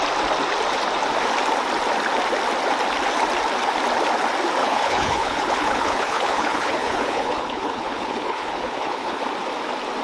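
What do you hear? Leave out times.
Shallow mountain trout stream running over rocks and small cascades.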